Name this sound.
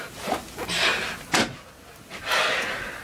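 thud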